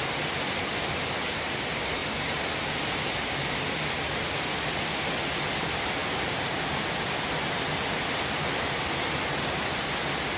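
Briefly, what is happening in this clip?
Steady, even hiss of heavy rain.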